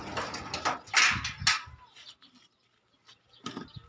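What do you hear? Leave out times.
Metal sliding gate rolling along its track on its wheels.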